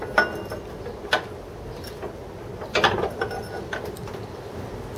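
Small hammer tapping a steel core to knock it out of a fresh metal casting held in a bench vise: about half a dozen sharp metallic taps, irregularly spaced, some with a brief ring.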